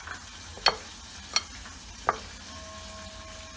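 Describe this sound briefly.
Breaded chicken pieces deep-frying in hot oil, a steady sizzle.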